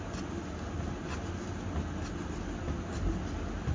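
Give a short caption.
Fingers pressing and rubbing a small lump of floured dough against a fabric mat, giving faint scratchy rubbing with scattered light ticks.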